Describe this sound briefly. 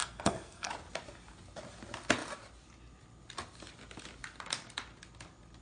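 Plastic and cardboard toy packaging being handled and torn open.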